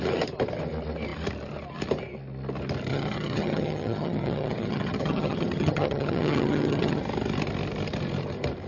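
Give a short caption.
Two Beyblade Burst spinning tops whirring and scraping on a plastic stadium floor, with frequent sharp clicks as they strike each other.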